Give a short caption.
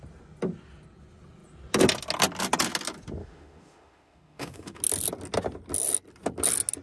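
Hand ratchet on a socket extension clicking in quick runs as it backs out the bolts that hold a rear spoiler to the trunk lid.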